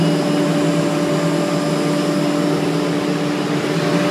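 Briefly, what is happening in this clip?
Panel-processing machine for compact laminate running with a steady machine noise and a low droning tone.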